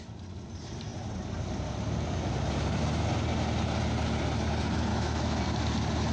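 Mahindra 265 DI three-cylinder diesel tractor driving a thresher through its PTO, engine and threshing drum running together as crop bundles are fed in. The sound grows louder over the first three seconds, then holds steady.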